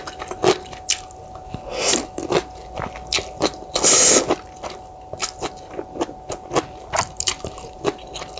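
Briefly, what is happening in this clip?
Close-up eating sounds of thick Nongshim Neoguri instant ramen noodles: rapid wet chewing and mouth smacks, broken by a few longer slurps of noodles.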